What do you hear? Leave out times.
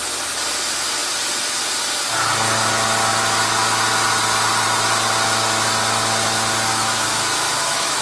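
A machine tool running in the background, making alignment pins.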